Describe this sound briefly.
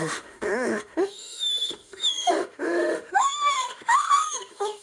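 A dog wearing a plastic cone collar is 'talking': a run of short moaning grumbles and whines, one after another, each rising and falling in pitch. It is the dog complaining, really not happy about the cone.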